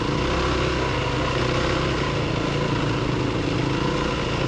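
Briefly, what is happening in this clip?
Yamaha WR250F dirt bike's single-cylinder four-stroke engine running at low speed, recorded on the bike itself.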